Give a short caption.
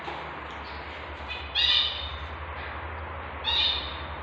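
Newborn kittens mewing.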